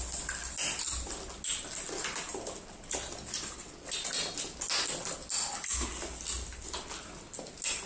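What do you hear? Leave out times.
Close-up eating sounds from children chewing popcorn and juicy pineapple.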